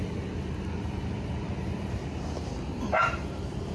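A dog gives a single short bark about three seconds in.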